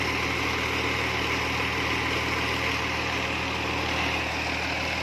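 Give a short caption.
Tractor diesel engine running steadily to drive a tubewell turbine pump, over the rush of water pouring from the pump's outlet pipe into a brick tank.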